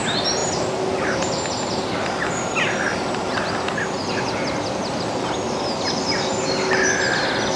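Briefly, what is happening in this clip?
Dawn chorus of songbirds.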